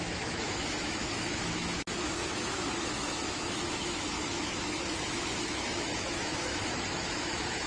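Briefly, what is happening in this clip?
Steady rush and splash of fountain water jets falling into a pool.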